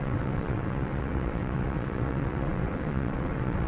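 Steady low hum with a soft hiss over it, unchanging throughout: background room and microphone noise.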